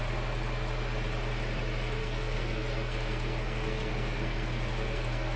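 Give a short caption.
Steady low hum with an even hiss: constant room background noise from running equipment, with no cat calls.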